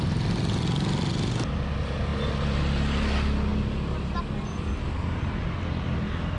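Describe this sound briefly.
Small motorcycle engine running steadily while riding along a street, with wind rushing over the microphone.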